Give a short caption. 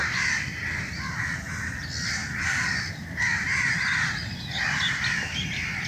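Crows cawing over and over, many calls overlapping.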